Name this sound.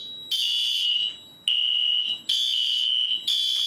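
fire alarm horn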